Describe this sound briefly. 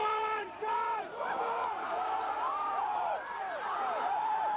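Many voices shouting and cheering at once on the sideline during a long run that ends in a touchdown.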